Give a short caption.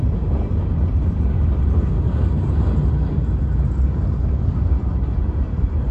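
Freight cars of a long mixed freight train rolling past a grade crossing: a steady low rumble of steel wheels on the rails.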